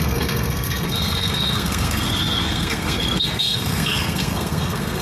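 Street traffic noise: a steady low engine rumble from nearby vehicles, with a few short high horn toots about halfway through.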